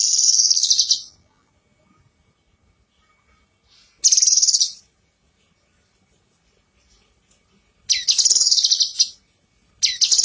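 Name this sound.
songbird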